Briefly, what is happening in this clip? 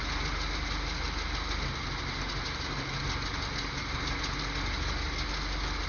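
Water hyacinth harvester's engine running steadily at a constant speed.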